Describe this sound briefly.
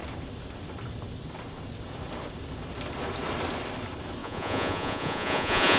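Heavy thunderstorm rain pouring down.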